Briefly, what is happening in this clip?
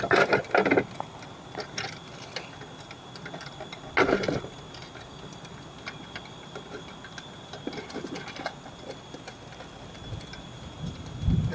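A clear plastic compartment box being handled.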